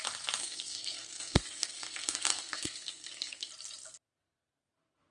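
Curry leaves sizzling and crackling in hot oil in a wire spider strainer, with sharp pops, frying in the oil's leftover heat after the stove is switched off. The sizzle fades slightly and cuts off abruptly about four seconds in.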